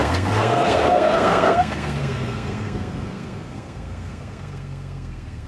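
An off-road 4x4's engine revs up while the vehicle crawls over trail rocks, with loud rough noise over it for about two seconds. The revs then drop suddenly and the engine runs lower and steadier.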